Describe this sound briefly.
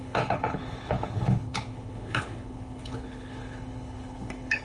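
Irregular light plastic-and-metal clicks and clatter from a Technics SL1400MK2 turntable's tone-arm lift and return mechanism being worked by hand, its gear turned through the cycle.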